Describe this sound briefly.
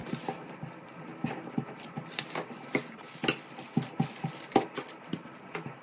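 Wooden rolling pin rolling out shortcrust dough on baking paper: faint, irregular light clicks and taps as the pin works back and forth.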